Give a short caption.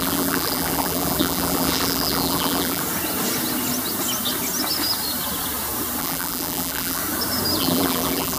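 Heavy container truck's diesel engine running low and steady as the truck crawls over a rough dirt road. Birds chirp over it in short, falling calls, several times.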